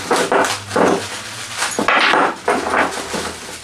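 Irregular clinks and knocks of metal parts being handled as the table lock handle is fitted to a drill press table, mixed with crinkling of the plastic wrap around the table.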